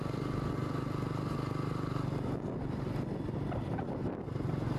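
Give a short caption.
Motorcycle engine running steadily under way, heard from the rider's seat.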